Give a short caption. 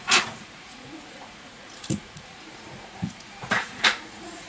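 Handling noise from a smartphone and a metal tool being picked up and moved about on a silicone repair mat: several short clicks and knocks spread through.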